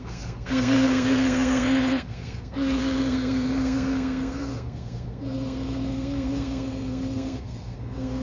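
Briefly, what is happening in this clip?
A person humming in long, nearly level low notes broken by short pauses, over a steady low electrical hum.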